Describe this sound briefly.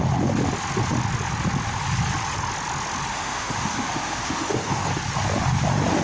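Yamaha dirt bike under way: a steady rush of wind over the microphone with the engine running beneath it.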